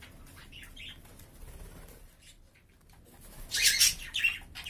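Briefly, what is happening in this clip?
Caged cockatiels and budgerigars calling, with scattered harsh chattering squawks.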